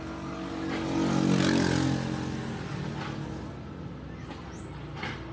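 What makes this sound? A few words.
vehicle engine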